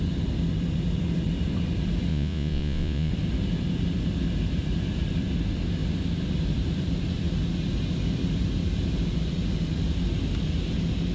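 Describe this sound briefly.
Steady cabin noise of an Airbus A320 in flight: jet engine and airflow noise heard from inside the cabin, a low hum with a faint high whine above it.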